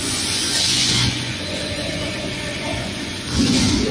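Heavy engine lathe running as it turns a long steel shaft: a steady machine hum, with two short louder surges of noise, about a second in and again near the end.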